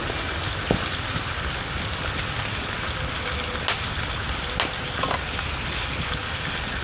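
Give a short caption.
Vegetables sizzling and steaming in a cast-iron skillet over an open wood fire, a steady hiss.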